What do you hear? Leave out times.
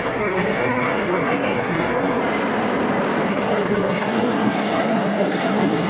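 Boeing 747-400 four-engine jet airliner climbing out at takeoff power, a loud, steady jet engine noise. A high whine in it slowly falls in pitch as the aircraft passes and moves away.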